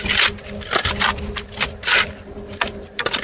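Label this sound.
shovel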